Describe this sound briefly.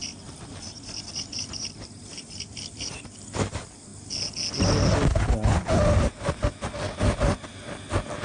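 Ultrasonic dental scaler whining at a steady high pitch, with its tip scraping and clicking against a poodle's teeth as it chips off tartar.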